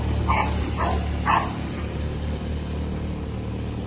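A dog barking four times in the first second and a half, about two barks a second, over the steady low drone of a 200cc ATV engine running.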